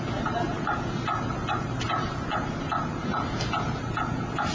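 Pendulum wall clock ticking steadily, a little over two ticks a second.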